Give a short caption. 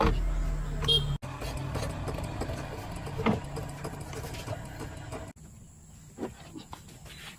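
Scattered clinks and knocks of work on metal.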